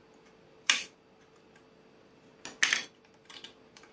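A few light clicks and taps from handling a glue tube against a balsa model frame on a cutting mat: one sharp click about a second in, a louder cluster near three seconds, then a couple of fainter ones, over a faint steady hum.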